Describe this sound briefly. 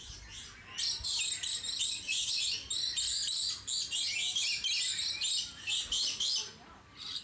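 Many birds chirping and calling in long, busy bouts of high-pitched notes, with short lulls between them.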